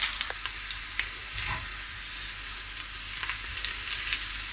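Plant-based wheat and pea protein bacon rashers frying in oil in a non-stick pan: a soft, steady sizzle with a few light ticks.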